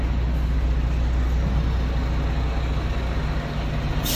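Heavy truck's diesel engine running low and steady as it creeps forward, with a short hiss of released air brakes about four seconds in.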